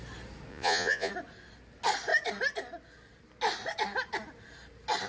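A woman coughing and retching into a plastic bag in four loud fits, about a second and a half apart.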